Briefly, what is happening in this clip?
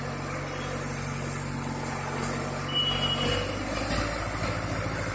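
ACE 14XW pick-and-carry crane's diesel engine running steadily while the boom is held and adjusted.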